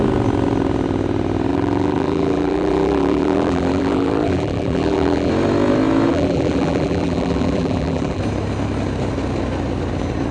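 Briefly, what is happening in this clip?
KTM 990 SMT's V-twin engine through a LeoVince aftermarket exhaust, heard from on board while riding.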